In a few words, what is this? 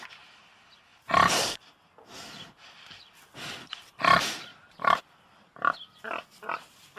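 pig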